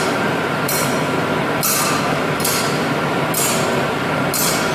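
Metal thurible (censer) swung on its chains, the chains and lid clinking about once a second, seven times, as the Gospel book is incensed, over a steady background hiss.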